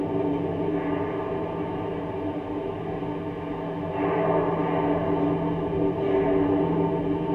Lithuania, Ginuciai, watchtower
contact microphones on the mobile tower/watchtower
13 October 2013, 14:20